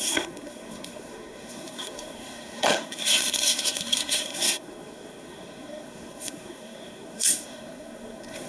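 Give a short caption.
A cigar being cut and handled: a few sharp snaps and clicks.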